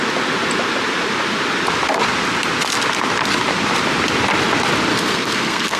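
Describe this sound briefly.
Steady rushing of a fast valley stream, an even hiss, with scattered clicks and taps from small metal items being handled.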